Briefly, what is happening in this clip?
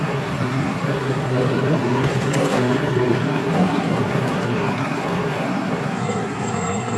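Steady city road traffic noise: the mixed drone of car, bus and truck engines.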